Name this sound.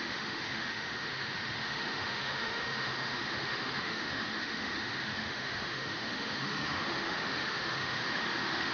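jet engine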